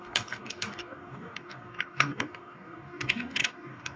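Computer keyboard being typed on: irregular key clicks, with several in quick succession near the end.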